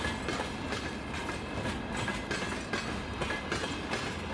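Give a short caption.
Long freight train's wagons rolling past at speed: a steady rumble with wheels clattering over rail joints, and a steady high-pitched ring running above it.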